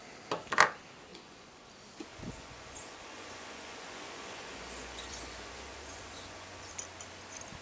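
Two sharp metallic clicks about half a second in as a small stamped-steel lawn mower valve cover is handled, then steady outdoor background hiss with a few faint ticks as the cover is set in place on the engine.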